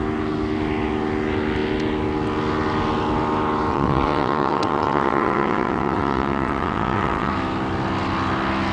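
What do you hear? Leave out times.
Paramotor engine and propeller droning overhead, its pitch shifting as the throttle changes.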